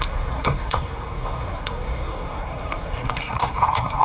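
A few light clinks of tableware at a floor breakfast spread, two close together under a second in and two more near the end, with quiet eating sounds between.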